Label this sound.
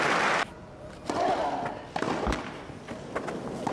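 tennis ball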